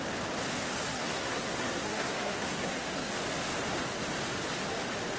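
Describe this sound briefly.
Yangtze River in spate rushing through rapids: a loud, steady rush of churning white water.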